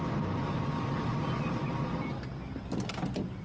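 A parked car's engine idling, then shut off about two seconds in. A car door is opened with a few sharp clicks about a second later.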